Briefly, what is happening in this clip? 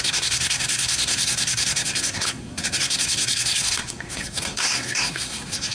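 Metal frets on a cigar box guitar neck being crowned with a file.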